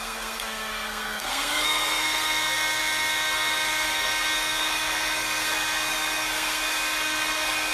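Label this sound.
hair dryer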